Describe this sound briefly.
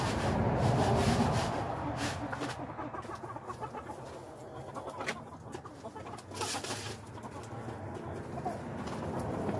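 Backyard chickens clucking and calling in the coop.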